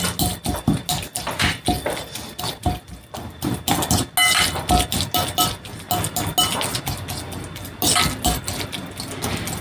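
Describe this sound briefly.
Cutlery scraping and clinking against a ceramic bowl as a block of tofu is mashed to crumbs, in irregular bursts of taps and scrapes with short pauses.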